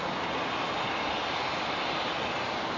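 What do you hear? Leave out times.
Jet airliner engines producing a steady, even rushing noise.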